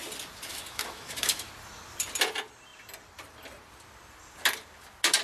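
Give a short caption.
Irregular metallic clicks and knocks of hand tools and air-line fittings being worked on a semi truck's back deck as the air lines are connected.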